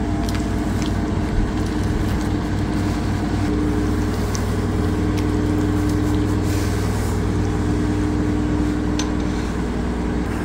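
Steady low mechanical hum, with a soft knock at the start and another about one and a half seconds in, and a few faint ticks.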